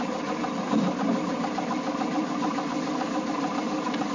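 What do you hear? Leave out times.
Oil-mill machinery running steadily: a constant mechanical hum with a quick, even ticking rattle.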